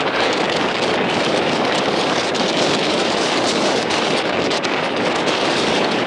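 Steady wind noise on the microphone: an even rush with no distinct events.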